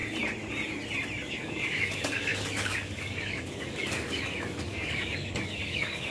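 Many broiler chicks peeping at once: a dense, continuous chorus of short, high, falling cheeps, with a low steady hum underneath.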